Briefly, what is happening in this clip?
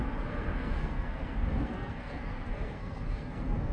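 Wind buffeting and road noise on a handlebar-mounted camera as a road bike rides along a mountain road.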